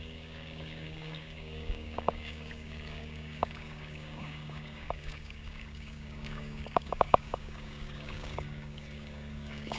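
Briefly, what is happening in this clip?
Scattered knocks and taps of gear handled on a plastic kayak, over a steady low hum.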